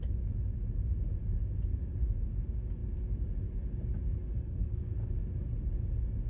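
Steady low rumble inside a Skoda Citigo driving along an unpaved gravel-and-dirt track, the tyres crunching over the loose surface under the engine's drone.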